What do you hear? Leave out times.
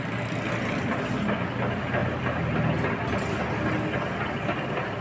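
Metal lathe running steadily while it cuts a thread into a steel shaft.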